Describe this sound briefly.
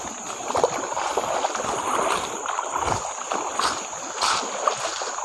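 Footsteps wading through a shallow stream, water sloshing and splashing around the legs in uneven step-by-step surges.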